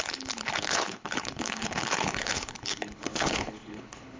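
Foil wrapper of a baseball card pack being opened and crinkled in the hands: a run of loud crackling rustles that dies down for the last second.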